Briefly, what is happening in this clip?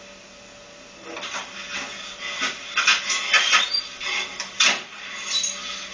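A steady low hum.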